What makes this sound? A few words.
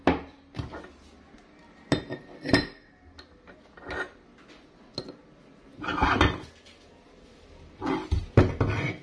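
meat grinder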